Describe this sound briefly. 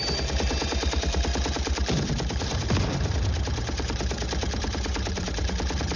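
Hand-held multi-barrel rotary machine gun (minigun) firing one long unbroken burst, a rapid stream of shots over a heavy low rumble.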